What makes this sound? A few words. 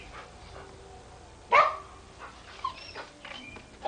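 dog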